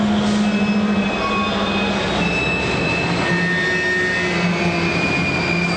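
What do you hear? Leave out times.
Freight train of coal hopper wagons rumbling slowly through the platform.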